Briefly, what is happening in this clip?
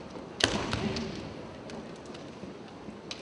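Kendo bout.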